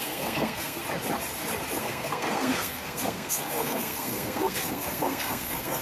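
Passenger train coach running along the track at the rear of the train: a steady rushing rumble broken by irregular sharp clicks and knocks of the wheels over rail joints.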